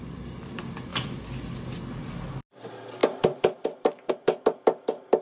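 Metal meat mallet pounding a pork cutlet through plastic wrap on a wooden chopping board, a quick, even run of blows about five a second, flattening and tenderising the meat for schnitzel. The blows start a little after halfway; before them only faint handling clicks.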